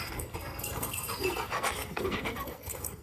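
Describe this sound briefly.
Dogs vocalizing while play-fighting over a tug toy.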